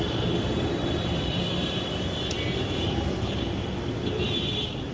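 Steady rumble of busy street traffic, with a high-pitched whine over it that swells near the end.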